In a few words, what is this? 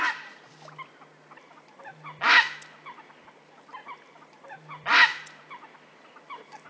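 bird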